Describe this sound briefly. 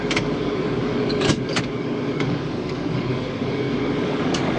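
John Deere tractor engine running steadily under way, heard from inside the cab.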